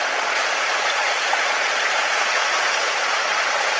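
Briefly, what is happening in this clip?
Steady rush of running water, an even hiss with no change throughout.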